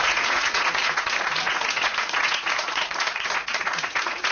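Audience applauding, a dense run of claps that thins slightly near the end.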